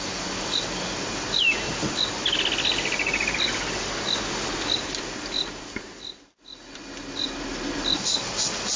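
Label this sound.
insect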